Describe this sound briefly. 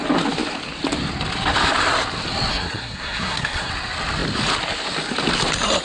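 Mountain bike riding down a rough trail: tyres rolling over dirt and rock with a constant clatter of knocks and rattles from the bike.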